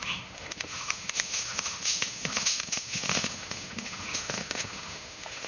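Open fire of dry straw and thin sticks crackling and snapping irregularly beneath a row of clay cooking pots, kept at high heat.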